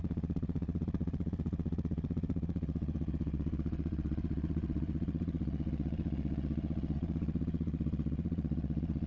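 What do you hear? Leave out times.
2019 Yamaha Raptor 700R's single-cylinder four-stroke engine idling steadily through an aftermarket Monster exhaust.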